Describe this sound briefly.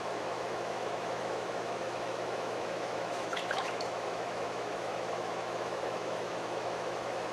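Electric potter's wheel spinning steadily with a low hum, while wet hands work the clay wall of the pot, giving a soft, wet squishing.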